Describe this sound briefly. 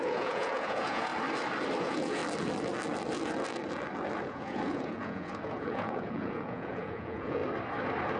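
Eurofighter Typhoon's twin EJ200 turbofans at high power in display flight: a loud, continuous jet roar with crackle.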